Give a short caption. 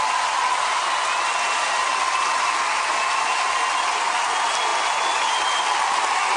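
Large theatre audience applauding and cheering in one long, steady ovation, with whoops and shouts over the clapping.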